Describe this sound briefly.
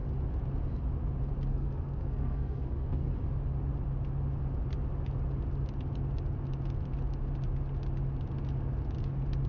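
Steady engine and tyre drone of a car cruising on a highway, heard from inside the cabin.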